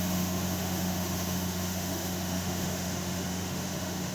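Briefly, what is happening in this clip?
Kubota DC68 rice combine harvester's 68 hp diesel engine running steadily under load while it cuts and threshes ripe rice.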